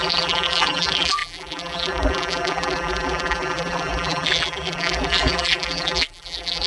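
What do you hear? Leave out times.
Steady outdoor background noise with a low rumble, like wind on the microphone, and birds chirping now and then.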